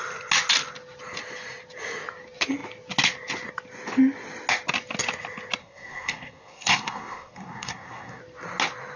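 Scattered sharp plastic clicks and light rustling from a DVD disc being handled in its open plastic case, about one click every second or two.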